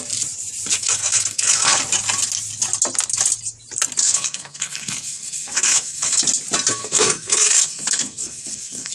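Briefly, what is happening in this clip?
Clatter of an old rice cooker and the clutter around it being handled: irregular knocks, scrapes and rubbing of metal and plastic as it is pulled out and its pot and parts are moved.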